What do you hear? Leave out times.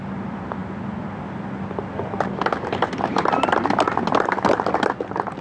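Golf gallery applauding a holed putt.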